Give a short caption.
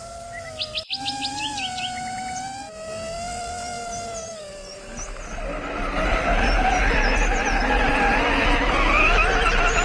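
Small electric motors whining, their pitch wavering.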